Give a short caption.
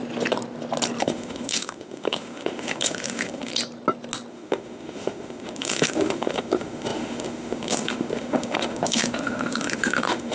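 Close-miked biting and crunching of baked clay pot pieces coated in multani mitti (Fuller's earth) paste: many irregular sharp cracks and crunches with chewing between them. A faint steady low hum runs underneath.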